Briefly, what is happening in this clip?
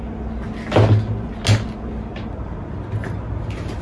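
Two sharp knocks of a heavy glass vase set down on a desk.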